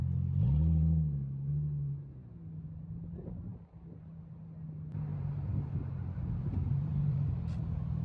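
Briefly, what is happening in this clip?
Car engines idling at close range.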